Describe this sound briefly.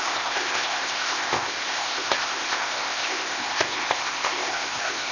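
Steady rain falling: a dense, even hiss with scattered sharper taps of individual drops.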